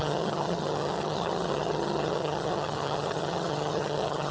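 Horses' hoofbeats as riders set off, a low rapid rhythm under the steady hiss of an old film soundtrack.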